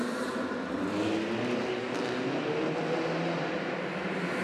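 Rally hatchback's engine revving up and down several times as the car is driven hard around a tight indoor barrier course, the sound echoing in a large hall.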